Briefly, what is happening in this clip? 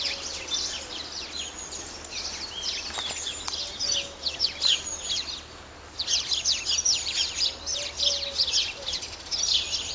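Songbirds singing and chirping together, a dense chorus of many short high notes that keeps going throughout.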